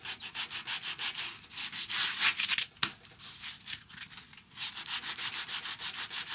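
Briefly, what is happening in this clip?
Hand-sanding a carved wooden stick with sandpaper.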